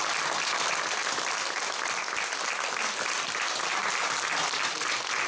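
Audience applauding: steady clapping of many hands.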